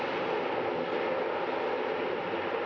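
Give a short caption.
Lockheed CC-130J Hercules's four Rolls-Royce AE 2100 turboprops and six-blade propellers running loud as the aircraft touches down and rolls out along the runway.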